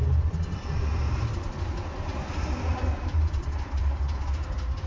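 Steady low rumble of a car's engine and road noise heard from inside the cabin through a dashcam microphone.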